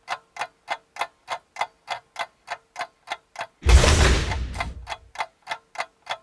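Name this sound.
clock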